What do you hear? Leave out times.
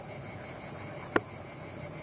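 Crickets chirring steadily and high-pitched in the background.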